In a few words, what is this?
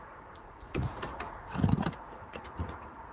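car engine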